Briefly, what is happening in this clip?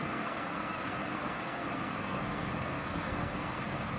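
Ford F-Series truck engine running steadily while the National N80 crane's hydraulics move the boom.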